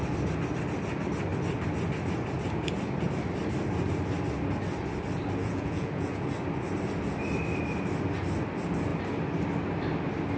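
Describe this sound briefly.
Graphite pencil shading on sketchbook paper: a continuous scratchy rubbing of quick strokes, over a faint steady low hum.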